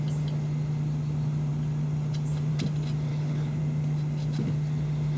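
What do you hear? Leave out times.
Light metal clicks and taps from handling an AR-15 barrel and clamped front sight block while a T-handle taper reamer is set into the pin hole, over a steady low hum.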